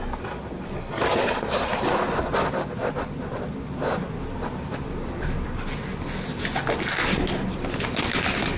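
Cardboard packaging handled by hand: a knife box turned over and slid against a cardboard shipping box, with irregular bursts of rustling and scraping and a sharp tap near the end.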